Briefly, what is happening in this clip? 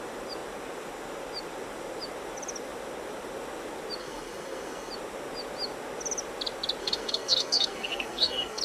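Bluethroat singing.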